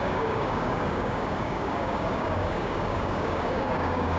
Put recorder on the window sill at 8.30 in the morning. Everyday Bologna side street sounds.